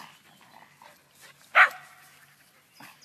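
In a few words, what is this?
dog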